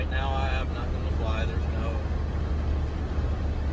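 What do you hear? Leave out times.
Steady low drone of a truck's engine inside the cab, under a man talking.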